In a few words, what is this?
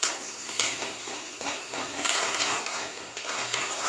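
spatula in pan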